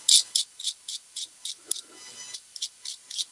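Soft pastel stick being scraped with a knife blade: faint, rapid rasping strokes, about three or four a second, sprinkling pastel dust onto wet watercolour paper.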